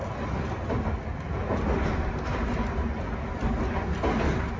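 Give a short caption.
1928 Kawasaki-built wooden tram with nose-suspended traction motors running along the track: a steady low rumble of motors and running gear, with frequent irregular clacks and knocks of the wheels over the rails.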